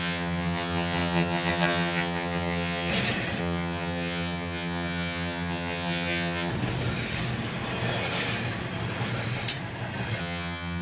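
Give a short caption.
Double-stack container freight train rolling past: a steady rumble of the cars with irregular clicks of wheels over rail joints, heard from inside a car.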